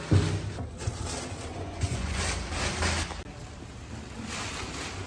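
Black plastic garbage bag rustling and crinkling in repeated bursts as it is grabbed and carried, busiest in the first half, over a faint low steady hum.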